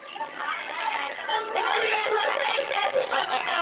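Chatter of several voices talking and calling out at once, overlapping.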